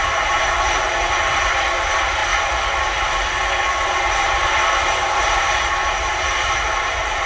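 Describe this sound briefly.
Steady rushing hiss of the SpaceX Starhopper prototype venting propellant gas from its top after landing, with a low rumble underneath.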